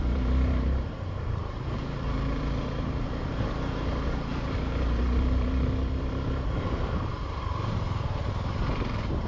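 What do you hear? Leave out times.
Motorcycle engine running while riding up a steep mountain climb, its note rising and falling, over a heavy low rumble.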